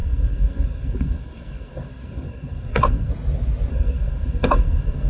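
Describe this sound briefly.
A plastic stylus tapping the touchscreen of a Genius handheld ECU programming tool. There are three sharp clicks.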